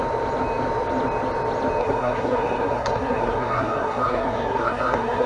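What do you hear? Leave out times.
Tevo Tornado FDM 3D printer printing.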